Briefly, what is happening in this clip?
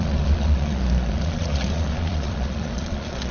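Black plastic shipping bag crinkling and crackling as hands handle and open it, in scattered crinkles and clicks mostly in the first two-thirds, over a steady low rumble.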